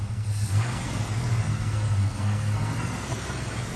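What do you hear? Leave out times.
Valiant Charger's warm engine running with an uneven, wavering note. The owner suspects vacuum leaks all over the engine and a poor carburettor.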